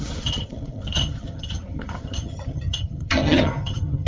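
A few light clinks of small hard objects being handled, then a rustling, scraping noise with a low rumble about three seconds in.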